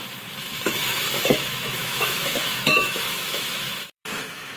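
Steel spoon stirring chopped okra, onion and green chillies in an aluminium pot, with a few sharp clinks of the spoon against the metal, over a steady frying hiss from the pot on the wood fire. The sound drops out for a moment about four seconds in.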